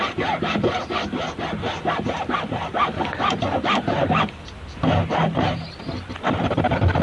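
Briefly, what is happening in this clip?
Hand hacksaw cutting through an old tube-well pipe in rapid, regular back-and-forth strokes.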